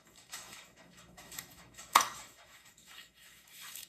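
Light taps and scrapes of a small plastic cutter pressing through a sheet of gummy candy dough on a tray, with one sharp click just over two seconds in.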